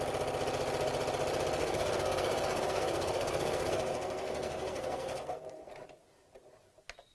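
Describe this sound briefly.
Janome Memory Craft computerized sewing machine stitching a top-stitch seam along the fold beside a zip.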